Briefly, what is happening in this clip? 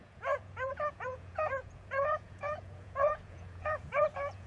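Beagles baying on a rabbit's track.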